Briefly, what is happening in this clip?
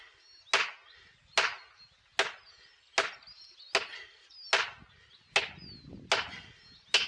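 A long-handled hammer driving plastic felling wedges into the cut of a large tree.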